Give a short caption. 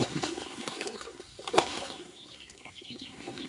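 Hooked zander thrashing at the water's surface beside the boat, making irregular splashes.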